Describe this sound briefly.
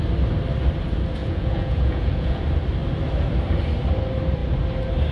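Steady low rumble with a faint, on-and-off whine above it.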